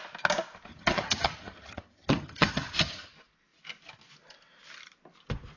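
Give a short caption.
A Nintendo Wii console being pulled apart by hand: a run of plastic clicks, creaks and rattles as the shell comes off and the metal-clad internals are handled.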